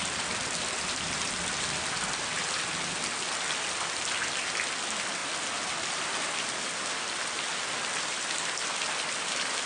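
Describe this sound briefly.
Steady rain falling, an even dense hiss.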